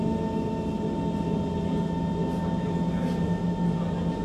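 Kawasaki C151 metro train heard from inside the car while cruising at steady speed: a constant rumble of the wheels on the track, with a steady whine that holds the same pitch.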